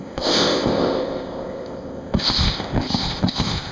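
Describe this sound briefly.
Fireworks display heard at close range from beside the firing racks.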